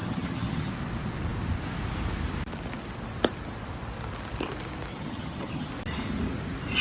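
Steady rain, heard from under an umbrella, with a single click about three and a half seconds in and a short, louder swish near the end.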